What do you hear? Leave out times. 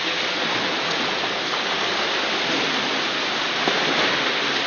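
Steady splashing and rushing water from a child kicking and paddling in an indoor swimming pool.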